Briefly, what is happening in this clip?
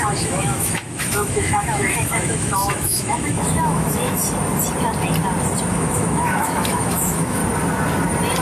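Steady low drone of an airliner's cabin noise, with a woman talking over it.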